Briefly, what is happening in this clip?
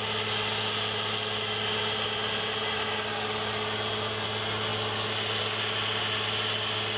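Truck-mounted borewell drilling rig running steadily while drilling, its engine and compressor giving a constant drone with a steady hum.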